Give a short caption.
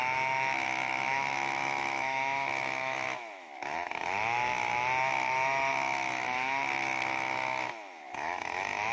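Stihl 070 two-stroke chainsaw ripping lengthwise along the grain of a kenanga log on an Oregon crosscut chain, running hard under load.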